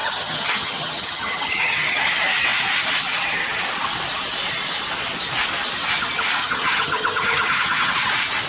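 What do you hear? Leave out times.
Outdoor nature ambience: birds chirping and calling over a steady pulsed insect trill.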